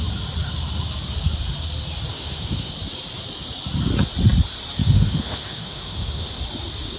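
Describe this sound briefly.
A steady, even insect chorus, a high hiss of chirring crickets or similar insects, over a low rumble.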